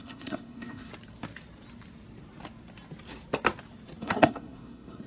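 Books, papers and small objects being handled on a wooden cabinet shelf: scattered light knocks and rustles, with a short run of louder knocks about three and a half to four and a half seconds in.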